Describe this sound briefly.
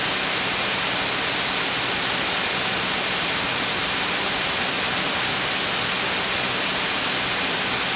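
Steady cabin noise of a Beechcraft A36 Bonanza in cruise descent: engine, propeller and airflow blend into an even rush, with a faint steady high-pitched whine.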